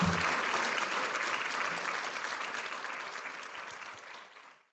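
Audience applauding at the close of a lecture, fading away and stopping shortly before the end.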